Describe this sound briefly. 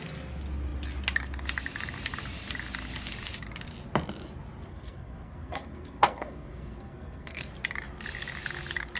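Aerosol spray paint can spraying in several hissing bursts.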